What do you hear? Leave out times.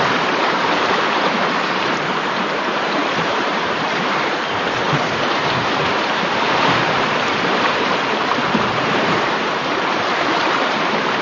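Fast river current running over rocks and riffles: a steady rush of moving water.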